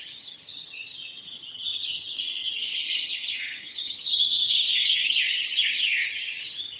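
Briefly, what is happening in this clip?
Songbirds singing.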